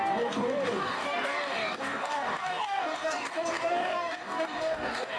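Overlapping voices: several people talking at once, with crowd chatter.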